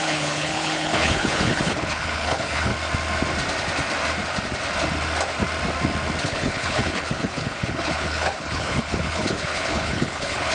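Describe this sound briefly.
Petrol abrasive cut-off saw grinding through a steel rail.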